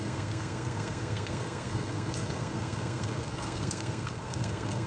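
Diced bacon sizzling in its own rendered fat in a stainless steel pot: a steady hiss with scattered sharp crackles and pops, the sharpest about four seconds in. Most of the water has cooked off, so the bacon is frying in its fat and turning golden.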